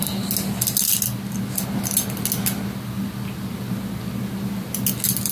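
TCH 822 steel chain-link handcuffs being handled: light metallic clicks and clinks of the cuffs and chain, a cluster in the first three seconds and another about five seconds in, over a faint steady low hum.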